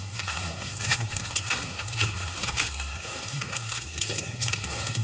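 A paintbrush scrubbing quickly over a car's rear drum brake shoes and backing plate, bristles scratching on metal in short strokes with scattered clicks, over a low steady rumble.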